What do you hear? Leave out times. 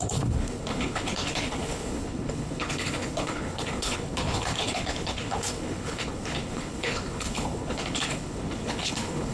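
Typing on a computer keyboard: irregular runs of light key clicks with short pauses between them.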